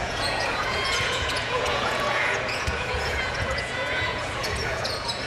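Basketball arena sound during live play: a basketball bouncing on the hardwood court now and then over a steady murmur of the crowd.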